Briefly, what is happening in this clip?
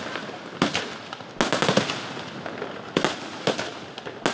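Fireworks display: aerial shells bursting in a continuous, irregular run of sharp bangs, often several in quick succession, with a steady rumble and hiss between them.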